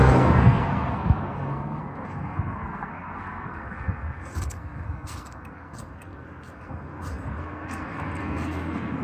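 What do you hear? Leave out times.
A car drives past on the street.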